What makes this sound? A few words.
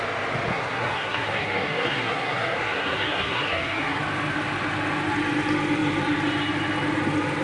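aquarium pump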